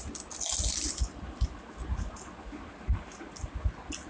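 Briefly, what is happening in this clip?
Two people eating phuchka (pani puri): crisp puri shells cracked open with a finger, filled and crunched, with chewing and moist squishing in between. Short irregular clicks and crackles throughout, with light knocks of fingers and bowls on the table.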